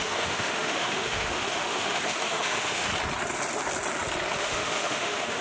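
A strong jet of water gushing steadily and splashing onto concrete steps and into the water below.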